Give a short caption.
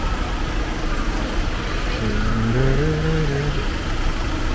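Steady rumble of idling vehicles and traffic.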